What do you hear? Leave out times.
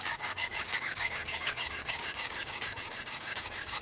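Steel knife blade, forged from spring steel, being sharpened by hand on a wet whetstone: a steady scraping of metal on stone with a few short breaks.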